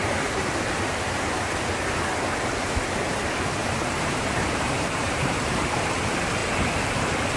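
Steady rush of a small waterfall and cascading mountain stream pouring over rocks into a pool.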